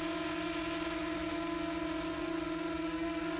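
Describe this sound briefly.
Potensic Atom SE quadcopter hovering close by.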